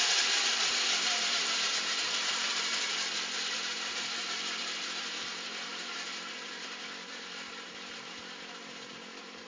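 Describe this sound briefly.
T-REX 500 RC helicopter's main rotor and drivetrain spooling down. The whir of the spinning blades and gears fades steadily from loud to faint as the rotor slows.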